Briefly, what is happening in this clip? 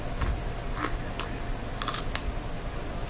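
Raw broccoli being chewed: short, irregular crisp crunches, about ten of them, over a steady low background hum.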